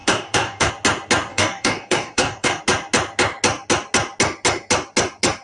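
Hammer striking a diamond-point chisel on metal held in a bench vice, cutting a V groove: a steady run of rapid blows, about five a second, each ringing briefly.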